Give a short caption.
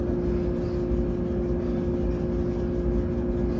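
A steady hum with a few fixed tones, like a running appliance or ventilation, with a few faint light ticks over it.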